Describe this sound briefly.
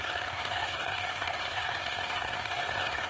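Steady mechanical hum of a running machine, with a constant whir and several fixed tones that never change in level or pitch.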